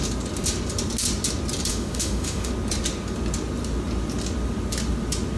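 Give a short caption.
Spatula scraping thick chocolate fudge out of a stainless steel saucepan into a foil-lined pan.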